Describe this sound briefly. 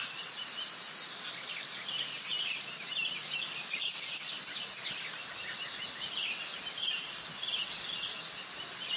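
A steady, high, unbroken insect drone, with many short, high bird chirps scattered over it. A few chirps are louder than the rest.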